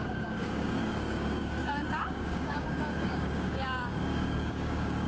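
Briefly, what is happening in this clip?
Motorcycle engine of a tricycle running under way, a steady low drone heard from inside the sidecar.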